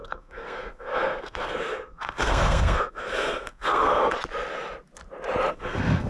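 A hunter's heavy, excited breathing close to the microphone, a run of hard breaths in and out about once a second, with a few light clicks between them. The loudest breath comes about two and a half seconds in.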